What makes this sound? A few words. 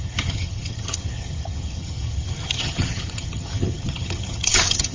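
slime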